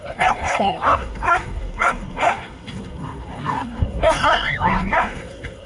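Small white dog barking in a fast series of short, sharp barks, with a second quick flurry of barks about four seconds in.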